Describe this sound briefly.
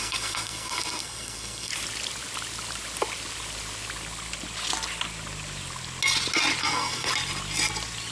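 Egg chops deep-frying in hot oil in a metal wok, a steady sizzle, with a slotted metal spoon stirring and scraping against the wok in several short clattering bursts, and oil dripping back into the pan as the spoon lifts the chops out.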